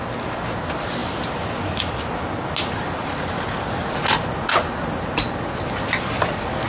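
Paper sheets in a ring binder being handled and a page turned: a scatter of short, sharp paper snaps and clicks, the loudest about two and a half and four and a half seconds in, over a faint steady hiss.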